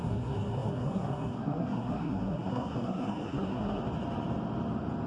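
An electric commuter train running between stations, heard from inside the passenger car: a steady rumble and rush of wheels on rail, with a faint high whine in the middle.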